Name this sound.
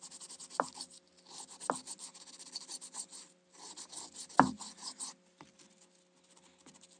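sandpaper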